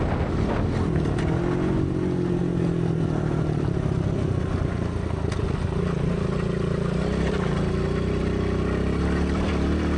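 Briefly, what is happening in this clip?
Small dirt bike's single-cylinder engine, heard from on board as it is ridden, its pitch climbing under throttle and dropping back over and over.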